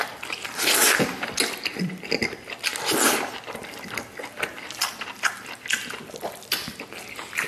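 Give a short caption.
Close-up eating sounds of a person chewing fried rice and braised pork intestines: wet chewing and mouth noises throughout.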